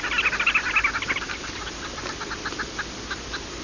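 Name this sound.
animal calls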